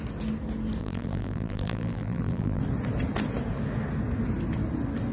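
Banana leaves rustling and crackling as hands tie a leaf-wrapped food parcel shut with a thin strip, in scattered light crackles over a low steady hum.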